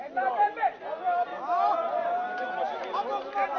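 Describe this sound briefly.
A crowd of people talking over one another outdoors.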